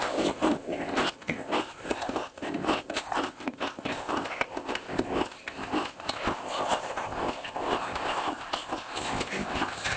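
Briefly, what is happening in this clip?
Close-miked crunching and chewing of ice chunks coated in matcha powder: many sharp cracks in quick succession, with short pauses between bites.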